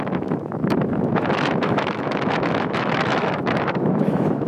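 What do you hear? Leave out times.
Loud, uneven wind buffeting the microphone, a rough rushing noise.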